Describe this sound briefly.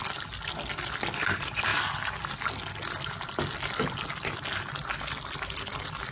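Pork and long beans simmering in coconut-milk sauce in a wok.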